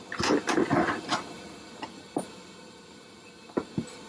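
Clear plastic CPAP helmet hood crinkling and its rigid plastic collar ring and tubing clicking as the helmet is pulled down over a head: a quick cluster of rustles and clicks in the first second and a half, then two single knocks.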